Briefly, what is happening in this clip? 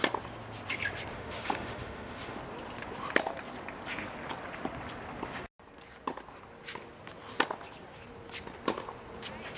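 Tennis practice rally.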